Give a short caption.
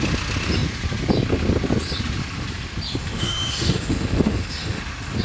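Steady rumble of tractor and truck engines running nearby, with a murmur of voices and scattered short knocks and clatter.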